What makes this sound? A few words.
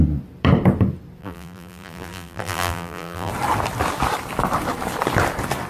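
bubble mailer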